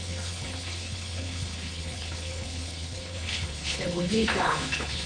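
Ground beef and freshly added chopped onion sizzling steadily in hot olive oil in a frying pan, being stirred with a wooden spoon.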